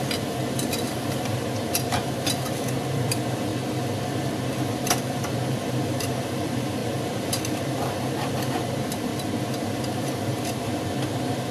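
Metal spatula stirring and scraping food in an enamel pot, with scattered sharp clinks against the pot, over a steady low hum.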